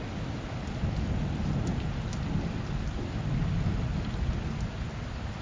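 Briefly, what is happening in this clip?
Steady rain falling.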